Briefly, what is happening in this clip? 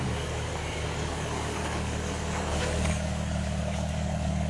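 Off-road 4x4 engine running at steady revs.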